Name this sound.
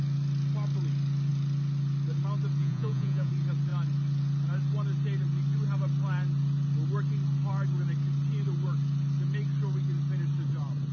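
engine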